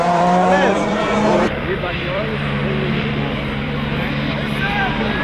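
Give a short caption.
Rally cars' engines at full stage pace.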